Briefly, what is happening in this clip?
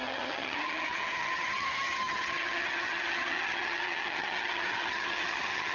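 A 1979 Pontiac Trans Am's V8 held at high revs while its rear tyres spin and squeal in a burnout.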